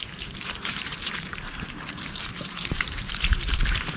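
A thin stream of water squeezed from a plastic squeeze bottle, trickling into snow packed into a hole in rink ice to fill it. A faint steady hiss with many tiny crackles.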